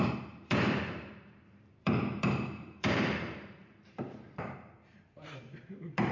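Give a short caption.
Repeated hammer blows ringing on the steel front wheel arch of a ZAZ-965 Zaporozhets, irregular strikes coming singly and in quick pairs and threes with short pauses between. The arch is being beaten back so the front tyre no longer hits it when the wheel is turned.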